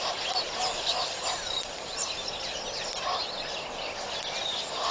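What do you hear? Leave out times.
Wild birds calling.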